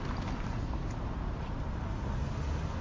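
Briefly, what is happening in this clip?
Steady city street traffic noise: a continuous low rumble of passing vehicles.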